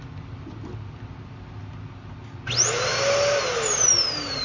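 Shark Rotator Pro NV500 vacuum's suction motor switched on to test a newly fitted replacement power switch. About halfway through it starts suddenly with a rush of air and a fast-rising whine, runs at speed for under a second, then winds down with a long falling whine.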